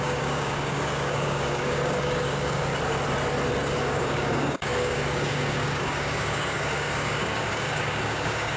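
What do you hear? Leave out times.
John Deere loader tractor's engine running steadily, heard from the driver's seat.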